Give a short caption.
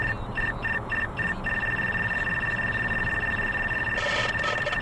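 Beltronics STiR Plus radar detector alerting over car road noise.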